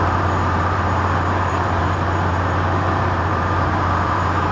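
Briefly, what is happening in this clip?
A drilling rig's heavy engine and hydraulics run steadily, with a constant low drone and a steady whine.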